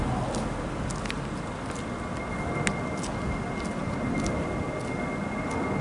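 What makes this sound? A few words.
traffic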